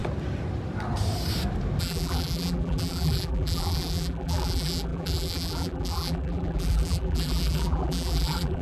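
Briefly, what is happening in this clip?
Aerosol spray-paint can hissing in many short bursts with brief breaks between them, spraying a colour coat onto a guitar body.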